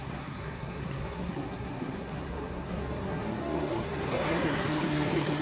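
Road traffic running steadily, with one motor vehicle passing close: its engine and tyre noise grow louder about four seconds in and ease off near the end.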